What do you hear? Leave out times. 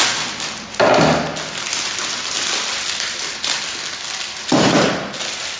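Crinkling of a small plastic bag of hardware as it is worked open by hand, with scattered sharp knocks of parts or a tool against the work surface.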